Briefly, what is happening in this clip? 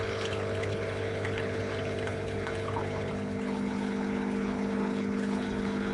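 Bosch Tassimo capsule coffee machine brewing.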